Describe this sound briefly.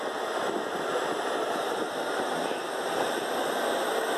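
Class 150 Sprinter diesel multiple unit pulling out and running past close by, its diesel engines under power with wheels rumbling on the rails.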